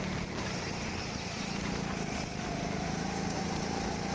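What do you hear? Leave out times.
Indoor go-kart driven at speed, heard onboard: the kart's drive running steadily.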